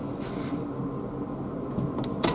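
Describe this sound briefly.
Steady low hum inside a ferry.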